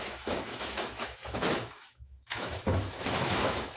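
Plastic shopping bag rustling as groceries are rummaged out of it, with a short pause about two seconds in.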